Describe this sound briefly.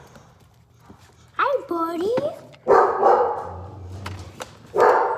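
A dog whining and barking close by, mixed with a child's voice.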